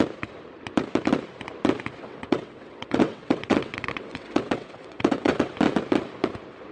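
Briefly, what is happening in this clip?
Fireworks display.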